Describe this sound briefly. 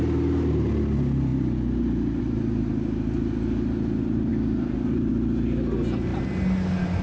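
Supercar V8 engines running at low speed in street traffic.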